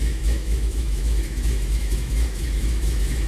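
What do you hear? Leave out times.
Cammed 5.7 Hemi V8 in a 1997 Dodge Ram 1500 pickup, running at idle with a choppy, uneven rumble from its aggressive camshaft.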